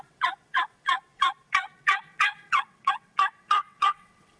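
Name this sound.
turkey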